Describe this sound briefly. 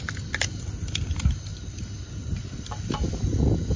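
Eggs being cracked into a pan of hot butter on a portable gas stove: a few sharp shell cracks and taps over the low rush of the burner and the butter sizzling.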